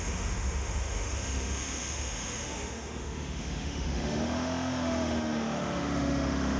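Chevrolet SB2 small-block V8 race engine running steadily on a dyno. About four and a half seconds in, the low rumble eases and pitched tones that rise and fall come in.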